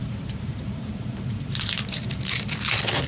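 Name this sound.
card pack wrapper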